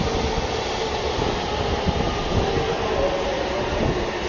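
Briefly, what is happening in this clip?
Seibu 6000 series electric train pulling out of the station and gathering speed.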